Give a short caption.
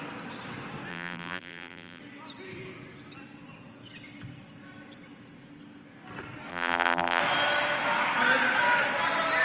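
Basketball game sound in a crowded arena: crowd noise with voices over it, and the ball bouncing on the court.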